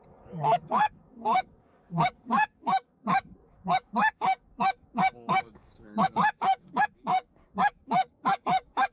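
Canada goose honks: about two dozen loud calls in quick, uneven succession, each breaking sharply upward in pitch.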